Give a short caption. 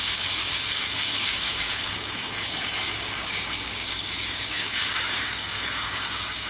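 Garden-hose spray nozzle spraying water onto a skinned rabbit carcass, a steady hiss of spray with water splashing off the meat as loose fur is rinsed away.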